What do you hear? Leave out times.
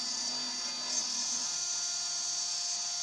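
CNC router spindle running at high speed with a steady high whine while its engraving bit cuts into a metal mold plate.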